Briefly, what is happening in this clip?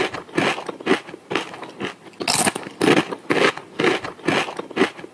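Chinese grasshopper (Acrida cinerea) chewing a corn leaf.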